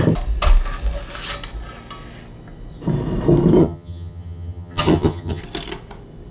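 Metal clanks and clinks from a stainless steamer pot and a utensil knocking against it, several separate strikes with the loudest cluster about five seconds in.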